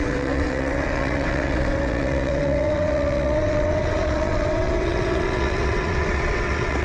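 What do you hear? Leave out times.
Electric pit bike's 72-volt, 5000-watt motor whining, a stack of tones climbing slowly and steadily in pitch as the bike gains speed, over a steady low rush.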